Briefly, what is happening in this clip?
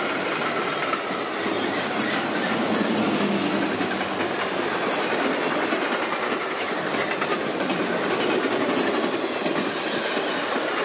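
A passenger train passing close by on the station tracks, its wheels clattering over the rail joints. The rush of noise sets in abruptly and stays loud for the whole pass.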